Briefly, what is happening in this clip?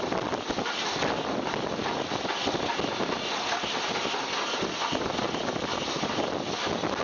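A steam-hauled passenger train running, heard from a carriage window: the rush and rumble of the train on the track, with wind buffeting the microphone and irregular clatter throughout.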